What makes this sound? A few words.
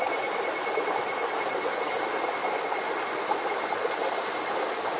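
insects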